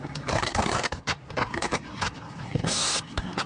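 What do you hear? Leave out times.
A cordless drill run in a few short bursts, backing screws out of a wooden cabinet shelf, among sharp clicks and knocks of the wood and tools being handled.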